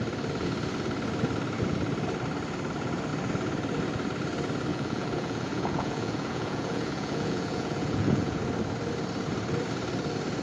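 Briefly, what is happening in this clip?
Steady engine drone from machinery, with wind rushing over the microphone.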